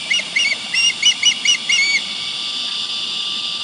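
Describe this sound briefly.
Juvenile osprey giving territorial calls.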